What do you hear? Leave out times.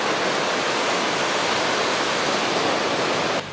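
Ocean surf breaking and washing ashore in a steady rush of noise.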